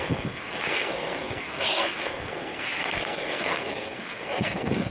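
Grasshoppers chirring steadily in a summer meadow, a constant high-pitched buzz, with grass brushing and rustling underfoot that grows louder near the end.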